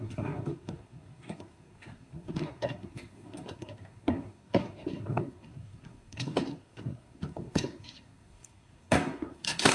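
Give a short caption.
Screwdriver and needle-nose pliers working small bolts out of a metal printer plate on a wooden table: irregular small clicks, scrapes and knocks of tool and metal parts.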